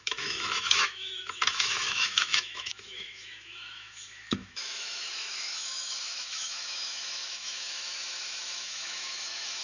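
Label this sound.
band saw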